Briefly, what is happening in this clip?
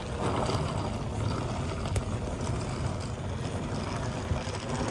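Steady outdoor rumble with a hiss above it, from wind buffeting the phone's microphone in falling snow over the low noise of traffic.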